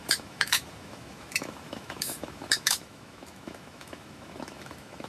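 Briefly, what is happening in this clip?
Aluminium beer cans clicking and clinking as they are handled and brought together in a toast.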